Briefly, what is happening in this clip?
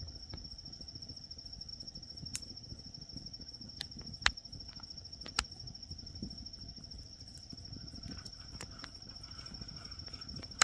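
Crickets trilling steadily on one high, unbroken note.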